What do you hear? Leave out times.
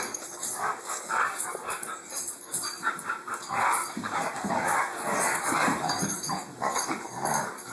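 Two dogs play-fighting, a blue heeler and a tan short-haired dog, making dog vocal noises in short, irregular bursts as they wrestle and mouth at each other.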